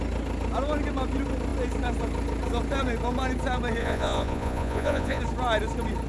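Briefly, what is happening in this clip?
Steady low rumble of the old open-backed 4x4 truck's engine idling, under people talking as they settle into the back.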